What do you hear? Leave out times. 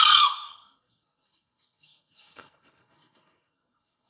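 Male green junglefowl crowing.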